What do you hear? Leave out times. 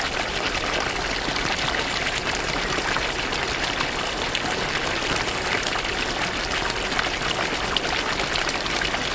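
Fountain water splashing steadily into its basin: an even, unbroken rush with fine droplet splashes throughout.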